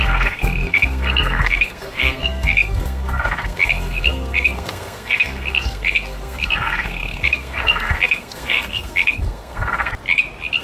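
Frog croaking: short, high chirping calls repeated a few times half a second in runs, over a low rumble.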